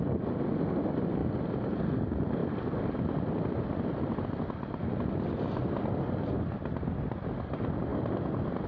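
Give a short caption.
Trial motorcycle engine running as the bike rides along a rough dirt track, heard from the rider's own bike, with clattering over the rough ground.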